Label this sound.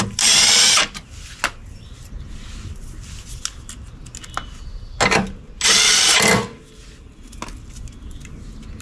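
cordless driver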